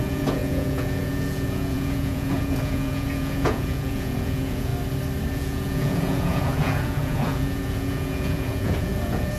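Fish-processing machinery running with a steady hum of several tones, with scattered clanks and knocks and one sharp knock about three and a half seconds in.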